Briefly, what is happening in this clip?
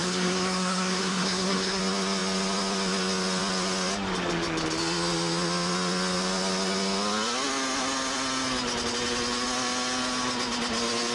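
A Yamaha Banshee ATV's two-stroke twin-cylinder engine running under way.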